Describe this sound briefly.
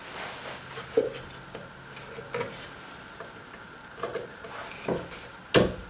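Claw hammer driving a nail into a wooden nesting box panel.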